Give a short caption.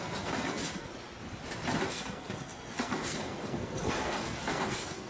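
Stamping presses in a metal workshop.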